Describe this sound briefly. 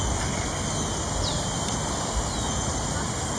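Outdoor background noise.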